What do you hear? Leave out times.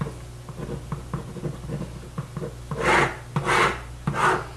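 Marker pen writing on a white surface: small scratchy strokes as letters are written.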